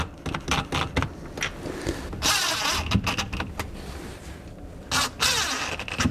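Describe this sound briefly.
Cordless DeWalt drill/driver driving screws into a cabinet door hinge.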